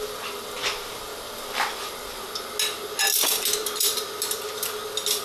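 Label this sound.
kitchenware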